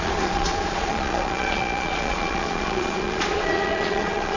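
Electric train standing at a station platform, its onboard equipment running with a steady hum and a few steady higher tones, against platform noise with a few faint clicks.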